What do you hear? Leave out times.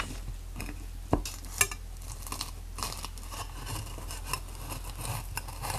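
Flaky baked puff pastry crust crackling and crunching as a flat metal server cuts through it and lifts out a slice: many irregular sharp crackles.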